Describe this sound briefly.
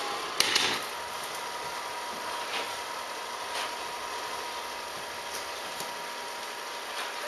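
Upright vacuum cleaner motor running steadily with a thin whine.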